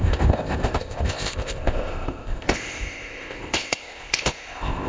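Handling noise from a head-mounted action camera knocked loose: heavy rumbling and rubbing right on the microphone, with several sharp cracks in the second half.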